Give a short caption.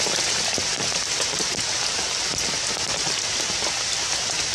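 Steady rain falling on forest leaves: an even hiss dense with many separate drop hits.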